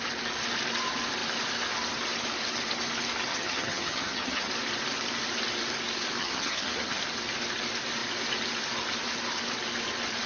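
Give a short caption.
Pork chops pan-frying in butter and oil with garlic: a steady sizzle full of fine crackles and pops.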